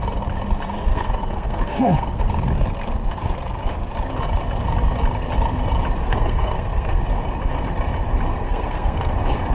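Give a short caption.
Steady wind and road noise on the microphone of a road bike riding along a paved road, a constant low rush. Three short, falling whistle-like sounds come through it.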